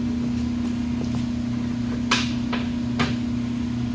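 Three sharp metal clicks, the first the loudest, between about two and three seconds in: a homemade lathe depth stop being set and locked against the ways. A steady low machine hum runs underneath.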